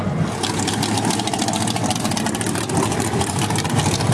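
Off-road vehicle engine running steadily through a mud pit, with a rapid crackling over the engine noise.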